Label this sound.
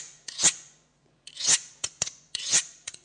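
scraping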